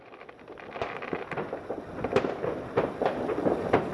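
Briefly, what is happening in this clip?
Neighbourhood New Year's fireworks: a dense, continuous barrage of bangs, pops and crackles from many rockets and firecrackers going off at once.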